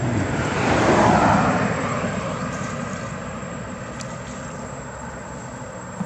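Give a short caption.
An aircraft passing overhead.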